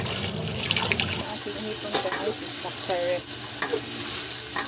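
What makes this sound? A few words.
frying shrimp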